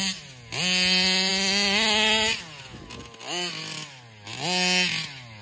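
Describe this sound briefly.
Meyer-ported Rovan 32cc two-stroke RC engine breathing through a Taylor RC side pipe and Rooster Tail 990 carburetor, revving up hard to full throttle and dropping back toward idle again and again, about five bursts in a row, as the car is driven.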